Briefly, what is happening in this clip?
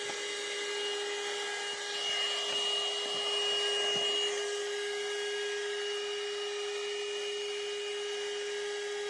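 RNG EKO GREEN 12 V, 200 W handheld car vacuum cleaner running at full suction: a steady motor whine over rushing air.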